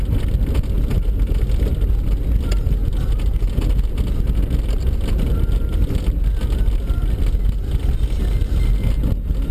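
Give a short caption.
Steady low rumble of a car driving on a snow-packed road, heard from inside the cabin: engine and tyre noise with no change in speed.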